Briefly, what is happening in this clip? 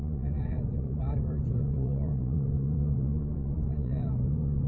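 Steady low engine and road hum inside a moving car's cabin.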